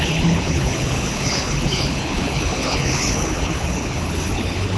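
Steady low rumble of slow-moving city street traffic, with engine hum.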